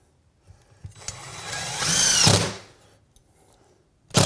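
Cordless drill running into the wall through a steel shelf bracket's lower hole. The motor runs for about a second and a half, its pitch rising and then sagging as it bites before it stops. A brief second burst comes near the end.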